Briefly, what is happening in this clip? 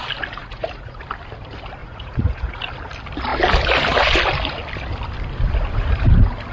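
Water sloshing and splashing in irregular washes, like small waves at the shoreline, with a few sharp clicks.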